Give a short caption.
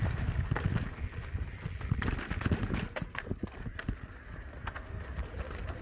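Electric mountain bike riding down a dirt and rock trail: wind rushing over the microphone, with tyres rolling over the ground and frequent clicks and knocks from the bike as it bounces over rocks.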